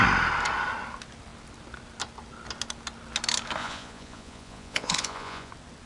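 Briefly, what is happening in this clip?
Socket ratchet clicking in short, scattered runs as the bolts of a motorcycle forward-control mount are tightened.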